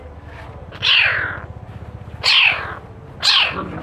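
A kitten calls three times, with short, high-pitched cries about a second apart. Each cry starts sharply and falls in pitch.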